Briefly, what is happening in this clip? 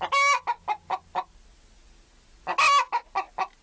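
Domestic chicken calling.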